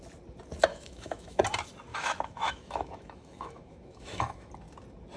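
Aluminium outboard fuel pump case being separated and handled: irregular metal clicks, taps and scraping, the sharpest click a little under a second in and a cluster of them in the middle.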